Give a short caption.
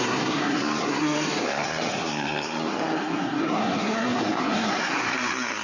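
A car's engine revving hard.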